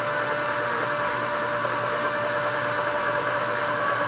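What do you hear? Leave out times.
Metal lathe starting up and running steadily, with a steady hum and several constant tones, while a letter L drill bit held in the tailstock chuck drills into the head of a fired .260 brass case.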